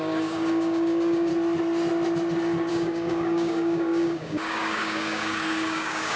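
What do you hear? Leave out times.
BMW E30 and E36 engines held at high revs during burnouts, with the rear tyres spinning on asphalt. The revs waver and hold, and the pitch and level jump abruptly a few times.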